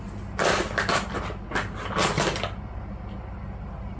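Crinkling plastic rustle of a wet-wipe pack as a wipe is pulled out and unfolded: several short crinkly bursts over about two seconds.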